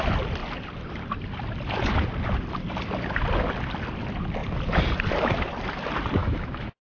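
Seawater sloshing and splashing irregularly around a fisherman's float in choppy water, with wind on the microphone. The sound cuts out completely for a moment near the end.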